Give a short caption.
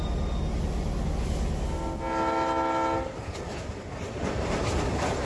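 A passenger train hauled by a G8 diesel locomotive: first a steady low diesel drone with faint high squeals as the coaches roll into the station.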